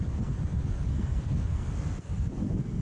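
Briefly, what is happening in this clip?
Wind buffeting the microphone in gusts, over the rush of ocean surf.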